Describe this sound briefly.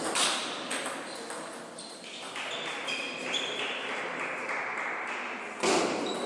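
Table tennis rally.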